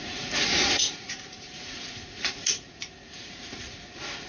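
Light metal clicks and a short scrape as a lathe bed wiper's metal retaining plate is held against the saddle and a screw is fitted with a thin driver. A scrape ends in a sharp click about a second in, followed by two more clicks about two and a half seconds in.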